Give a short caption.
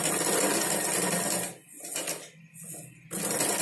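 Black domestic straight-stitch sewing machine stitching through cloth and a paper pattern.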